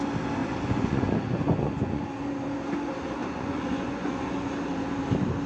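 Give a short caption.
Hyundai 140 crawler excavator's diesel engine running with a steady hum under load, with repeated knocks and clatter as its bucket digs and dumps sand and stones into a tipper truck's body.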